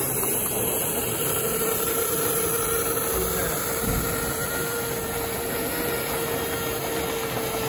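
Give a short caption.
Gauge one live steam model of a Rio Grande K-27 locomotive, No. 463, running past with a freight train: a steady hiss of steam together with the running noise of its wheels on the track.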